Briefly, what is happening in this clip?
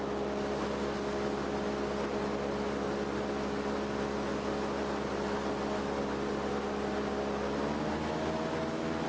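Airboat engine and air propeller running steadily.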